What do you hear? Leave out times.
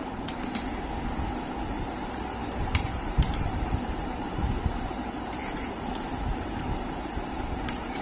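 A metal spoon clinking and scraping against a small plate as the last of a sweet is scooped up.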